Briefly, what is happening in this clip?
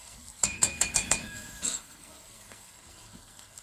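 Spatula stirring and scraping seafood and flour around a metal pot as it fries in butter, with a light sizzle.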